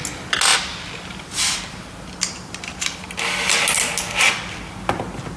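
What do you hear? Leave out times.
Small handling clicks of a cordless drill and a metal driver bit.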